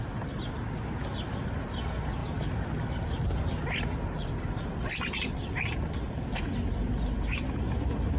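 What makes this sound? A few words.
sparrow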